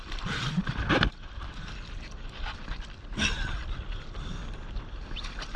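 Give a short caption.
Seawater splashing and rushing around a surfboard in breaking surf, with a steady low rumble of wind buffeting the microphone.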